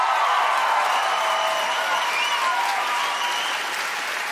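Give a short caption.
Concert audience applauding.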